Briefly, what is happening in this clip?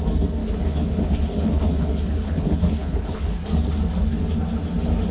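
Spartan high-pressure sewer jetter running with its pump engaged, driving a Warthog rotating root-cutting nozzle through the sewer line: a loud, steady rumble of machine and rushing water.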